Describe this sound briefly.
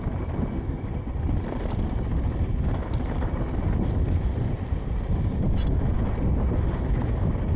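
Mountain bike riding down a dry dirt singletrack: a steady rumble of tyres on dirt mixed with wind on the microphone, and the bike rattling and knocking over bumps.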